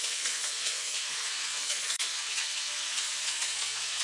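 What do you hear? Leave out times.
Flat rice noodles, shrimp, bean sprouts and onion sizzling steadily in a hot wok as they stir-fry, with a light knock of a wooden spatula now and then.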